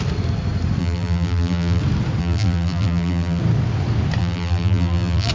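Steady low rumble of outdoor street-market background noise with passing traffic. A few sharp light clicks come about halfway through and again as a quick cluster near the end.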